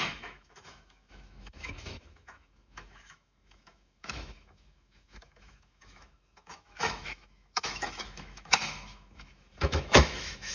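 Kyocera 4002i copier's plastic and metal covers and panels being handled: irregular clunks and clicks, the sharpest knocks in the last third.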